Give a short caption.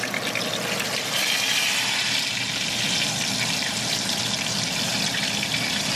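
Tempeh slices frying in hot oil in a pan.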